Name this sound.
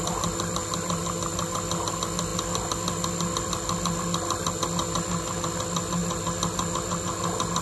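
washing machine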